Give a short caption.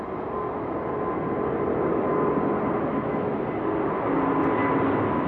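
Airbus A350-941 airliner's two Rolls-Royce Trent XWB turbofans at takeoff thrust during the initial climb: a loud, steady jet roar with whining tones that slowly fall in pitch as the aircraft passes.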